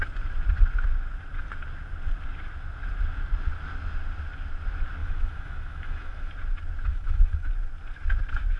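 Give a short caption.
Mountain bike descending a dirt singletrack: wind buffeting the microphone and tyres rumbling over the trail, with a few sharp clicks and rattles from the bike.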